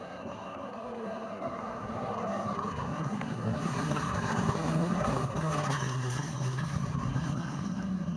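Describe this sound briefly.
Rally car racing along a gravel stage, its engine growing louder as it approaches and loudest as it passes.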